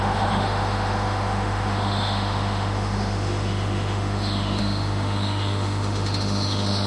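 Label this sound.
chirping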